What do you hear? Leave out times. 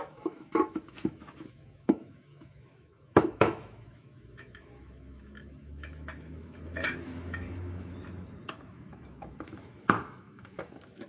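Metal paint can clinking and knocking as its lid and wire handle are handled and the lid is put back on. There are scattered sharp clicks.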